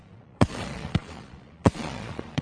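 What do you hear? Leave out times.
Consumer aerial fireworks going off in a continuous grand-finale barrage.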